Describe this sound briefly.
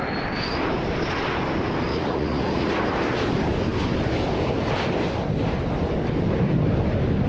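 F/A-18E Super Hornet's twin General Electric F414 turbofans at approach power as it comes in to land.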